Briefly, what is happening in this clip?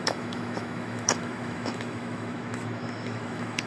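Scattered light clicks and taps from objects being handled, about six in all.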